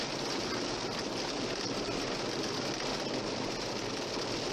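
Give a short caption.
Car tyres rolling on a gravel road.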